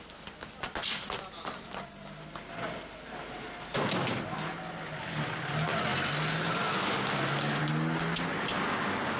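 A few sharp clicks and knocks, then a sudden loud start about three and a half seconds in. It settles into a steady rushing noise with a low, wavering engine-like hum, as of a motor vehicle running.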